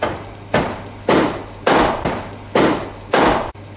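A hammer striking steadily, about two blows a second, seven in all, cutting off suddenly near the end.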